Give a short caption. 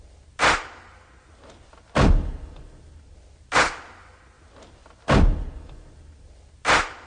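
A slow, sparse drum beat.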